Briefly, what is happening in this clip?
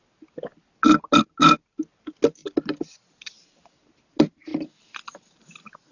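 Coffee being drunk close to the phone's microphone.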